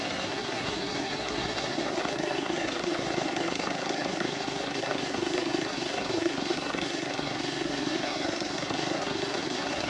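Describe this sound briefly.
Vintage Scott two-stroke twin motorcycle running steadily on the road under way.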